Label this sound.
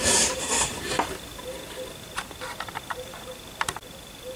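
handling noise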